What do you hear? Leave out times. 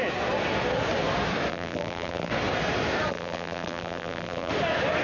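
Indistinct crowd chatter and calls from many voices echoing in a large hall.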